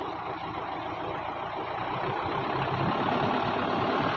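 A vehicle engine running steadily, growing gradually louder and easing off just before the end.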